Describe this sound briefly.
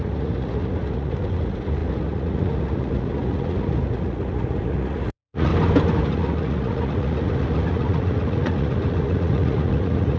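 Steady engine and road noise inside a camper van's cab while driving.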